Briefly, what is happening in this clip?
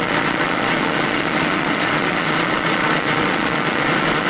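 Timber King 1200 portable band sawmill running steadily under load.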